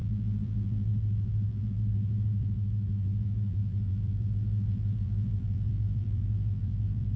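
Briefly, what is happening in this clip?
A 2011 Chevy Suburban 2500's 6.0-litre L96 V8 idles steadily through JBA short headers and a Flowmaster FlowFX exhaust with dual tips.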